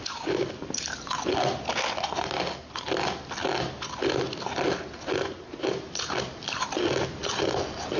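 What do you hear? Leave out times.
Crushed clear ice being bitten and chewed.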